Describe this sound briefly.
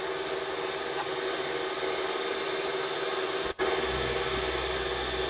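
Metal lathe running with a steady machine whine while a twist drill bores into a spinning steel bushing.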